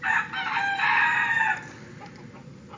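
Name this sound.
rooster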